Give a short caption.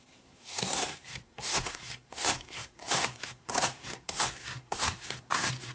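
Hands pressing and kneading foam-bead slime, the beads crackling and popping in quick crisp clusters with each press.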